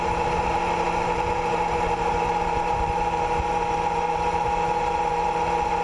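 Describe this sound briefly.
Kawasaki Zephyr's air-cooled inline-four engine running under way on the road, heard from the bike, with a steady engine note.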